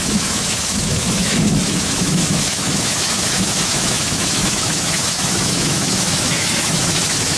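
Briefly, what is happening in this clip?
Heavy rain pouring steadily onto grass and wet ground during a severe thunderstorm, with low thunder rolling underneath.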